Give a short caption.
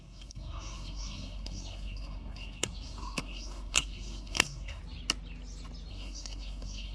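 Husky chewing a dried beef jerky strip held in a hand: sharp, irregular crunching clicks of teeth on the tough strip. Birds call briefly and repeatedly in the background.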